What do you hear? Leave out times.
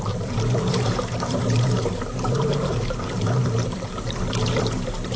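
Pedal-drive kayak under way.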